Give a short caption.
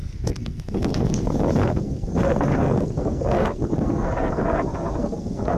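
Strong wind buffeting the microphone, a dense gusting rumble throughout, with several sharp clicks scattered across it.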